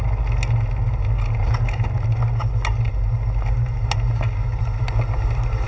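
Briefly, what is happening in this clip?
Bicycle tyres rolling over a wooden boardwalk, giving many short, irregular knocks and clatters as they cross the plank joints. Under it runs a heavy, steady low rumble of the ride picked up by the handlebar-mounted camera.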